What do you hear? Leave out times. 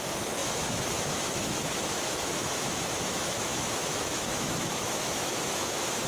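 Rushing water, a steady, unbroken rush from a waterfall or fast mountain stream.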